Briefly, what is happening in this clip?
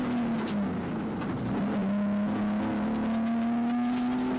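BMW rally car engine at full race pace, heard from inside the cockpit. The revs rise and fall over and over as the driver accelerates, lifts and changes gear through the bends.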